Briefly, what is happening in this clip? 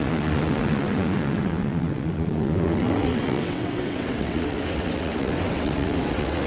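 A pack of flat track racing motorcycles running together on a dirt track, several engines overlapping, rising and falling in pitch as the riders throttle on and off through the corners.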